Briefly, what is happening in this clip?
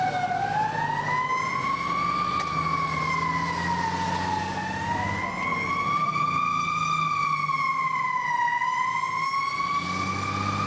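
Fire engine siren wailing.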